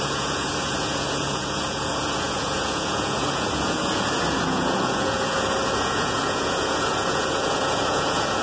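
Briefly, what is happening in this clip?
A truck engine running steadily, with a faint whine over a hiss of noise.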